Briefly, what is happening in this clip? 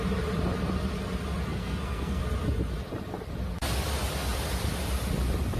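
Fishing vessel under way: a low engine drone with water rushing along the hull and wind on the microphone, the mix changing abruptly several times.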